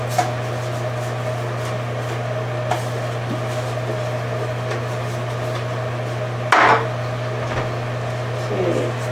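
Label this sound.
loaf pan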